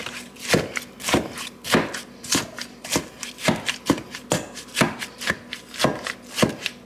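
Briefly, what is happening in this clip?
Black potato masher pounding thawed strawberries in a stainless steel bowl.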